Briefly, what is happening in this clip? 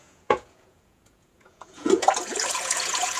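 A toilet flushing. After a few clicks.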